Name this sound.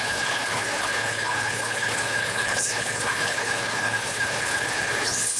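diesel locomotive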